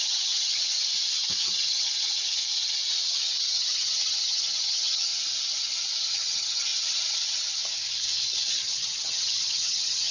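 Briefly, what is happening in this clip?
Bitter gourd slices frying in hot mustard oil in a kadai: a loud, steady sizzling hiss.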